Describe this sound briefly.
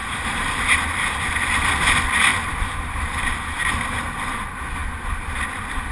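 Wind buffeting a helmet-mounted camera microphone while a penny-farthing is ridden fast on a city street.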